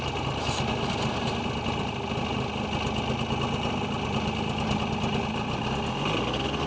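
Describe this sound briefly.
Snowmobile engine running under way, heard from the rider's seat.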